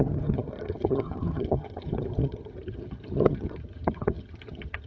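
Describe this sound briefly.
Underwater water noise picked up by an action camera on a speargun.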